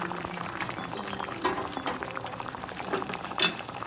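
Tomato salsa with poblano chile strips boiling in a pan: a steady run of small bubbling pops and crackles. A few louder pops stand out, the loudest about three and a half seconds in.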